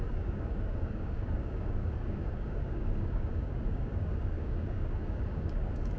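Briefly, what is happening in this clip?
Steady low cockpit noise of a Boeing 747 in flight: airflow and engines heard on the flight deck.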